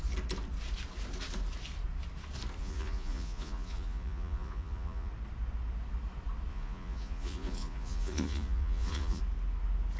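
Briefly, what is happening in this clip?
Scattered clicks and knocks of a workpiece being fitted into a three-jaw lathe chuck.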